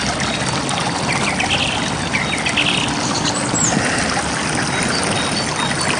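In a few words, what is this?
stream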